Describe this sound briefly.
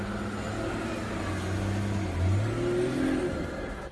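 Nissan Patrol GR 4x4's engine running and revving.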